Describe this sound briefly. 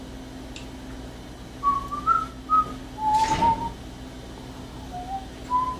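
A person whistling a short tune of about a dozen quick notes that wander up and down in pitch.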